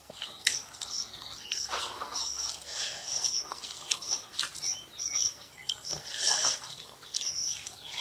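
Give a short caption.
Close-up chewing and lip-smacking of people eating rice and curry with their fingers.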